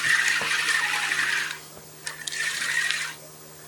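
Spinning reel being cranked to wind in a bottom rig, a faint steady whir in three spells with short pauses between them.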